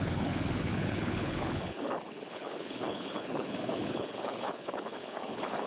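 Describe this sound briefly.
Sikorsky CH-53E Super Stallion heavy-lift helicopter running with its rotors turning, a dense, steady rotor and turbine noise with a deep rumble.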